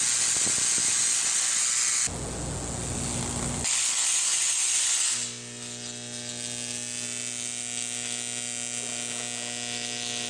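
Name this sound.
electric arc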